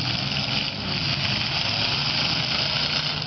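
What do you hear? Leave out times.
Several demolition-derby cars' V8 engines running together in a steady mix, some revving with rising and falling pitch.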